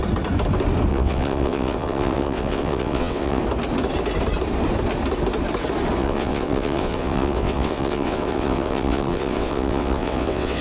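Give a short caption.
Diesel locomotive and passenger coaches of an express train passing close by at speed, with a loud, dense clatter of wheels over the rail joints.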